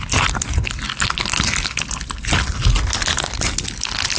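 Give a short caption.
Clear slime packed with small plastic duck charms being squeezed, kneaded and pulled apart by hand: a dense, continuous run of crackles, clicks and sticky pops.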